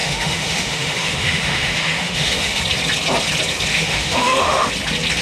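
Bathtub tap running steadily, water pouring and splashing into the tub as a hen is rinsed under it. A couple of brief soft voice-like sounds come through about two-thirds of the way in.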